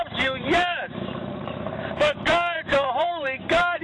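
A man preaching in a loud, shouting voice that distorts. About a second in, his voice breaks off for about a second and steady street traffic noise fills the gap.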